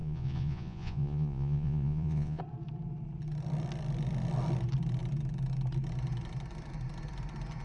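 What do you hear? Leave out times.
Mountain bike rolling along a paved path, picked up by a camera mounted on the frame: steady deep rumble of tyres, wind and drivetrain.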